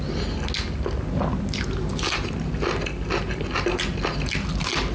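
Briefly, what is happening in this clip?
Fingers mixing rice into chicken gizzard curry on a steel plate.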